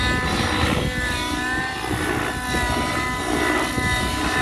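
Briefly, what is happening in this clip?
Gaui NX7 radio-controlled helicopter's smoking glow-fuel engine and rotors spooling up.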